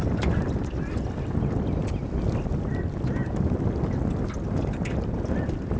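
Steady wind rumble on the microphone, with a few brief faint bird calls about halfway through and again near the end.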